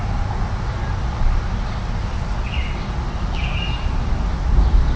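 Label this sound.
bird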